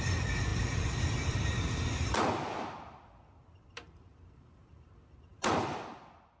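Two pistol shots fired on an indoor range, about three seconds apart, each a sharp crack followed by a short echoing decay, with a faint click between them. A steady rush of background noise cuts off at the first shot.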